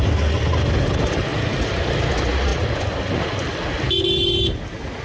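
Motorcycle running and picking up speed in city traffic, a low rumble that eases after about three seconds. A short vehicle horn honk sounds about four seconds in.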